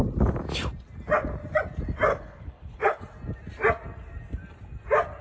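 A dog barking in short, separate barks, about six of them at roughly even spacing, after a burst of rustling and handling noise at the start.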